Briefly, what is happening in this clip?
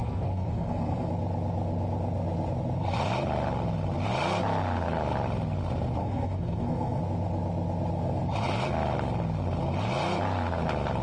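Pickup truck engine idling through a Flowmaster Super 10 muffler and being revved again and again, each throttle blip rising and falling in pitch. The revs often come two close together, with idle between them.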